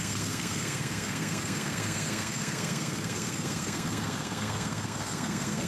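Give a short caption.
Marine One, a Sikorsky VH-3D Sea King helicopter, running on the ground with its rotor turning: a steady low rotor and engine rumble with a thin high turbine whine over it.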